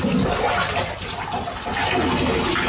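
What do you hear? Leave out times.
Water poured from a plastic jug over a dog's thick wet coat, splashing into the bathwater in a bathtub.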